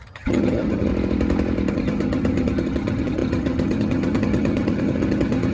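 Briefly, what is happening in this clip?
Villager BC1900S 51.7 cc two-stroke brush cutter engine being pull-started for its first run. Three short pulls on the recoil starter.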